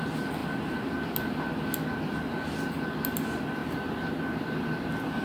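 Steady low machine hum with a faint, thin high tone held through it, and a few faint ticks about one, one and a half and three seconds in.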